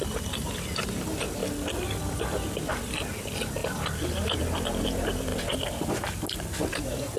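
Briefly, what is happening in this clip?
Close-miked chewing of pork liver and rice, with many small, sharp, wet mouth clicks and smacks.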